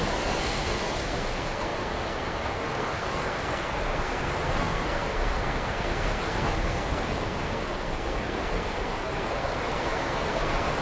Hualien, Taiwan - Sound of the waves
Sound of the waves, Cloudy day, Zoom H4n +Rode NT4+ Soundman OKM II
5 November 2013, 13:16